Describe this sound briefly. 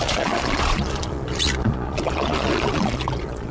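Water splashing and sloshing beside a kayak as a hooked bass is reeled in and landed, in a few irregular bursts over a steady low hum.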